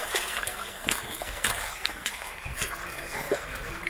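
Shallow creek water running and trickling, broken by scattered small splashes and ticks.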